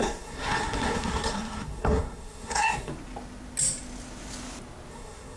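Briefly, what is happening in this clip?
Handling knocks and clicks from the parts of an Elma watch-cleaning machine as the basket holder is fitted and the mesh cleaning basket is taken off.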